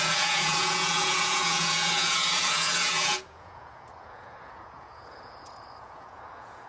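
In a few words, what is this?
fire extinguisher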